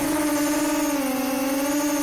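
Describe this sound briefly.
The brushless motors and propellers of a Storm SD250 FPV quadcopter whine as heard from the onboard camera.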